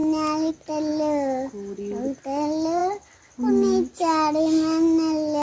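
A young girl singing unaccompanied, in short phrases of long held notes with brief pauses between them.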